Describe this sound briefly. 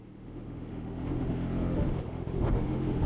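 1978 Yamaha DT400's two-stroke single-cylinder engine under way.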